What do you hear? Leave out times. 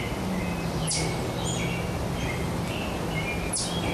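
Wild birds calling.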